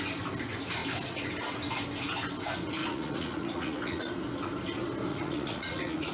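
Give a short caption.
Commercial kitchen sound: a steady machine hum under scattered clicks and taps of chef's knives on plastic cutting boards, with clatter of dishes and utensils.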